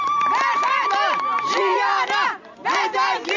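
A group of women chanting and calling out in high voices, with one voice holding a long high note for about two seconds, over hand-clapping.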